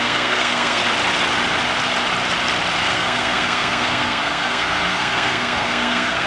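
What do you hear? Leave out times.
Tiller-steered outboard motor running steadily while trolling: a constant low engine drone under an even hiss.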